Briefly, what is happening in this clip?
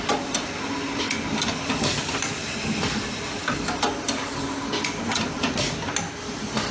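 Paper baking-cup forming machine running: a rapid, irregular run of sharp metallic clicks and knocks from its forming mechanism over a steady mechanical hum and a hiss.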